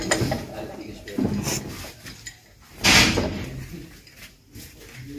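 Metal parts and hand tools knocking and clinking as parts are fitted on a stopped marine diesel engine, with a short louder burst of noise about three seconds in.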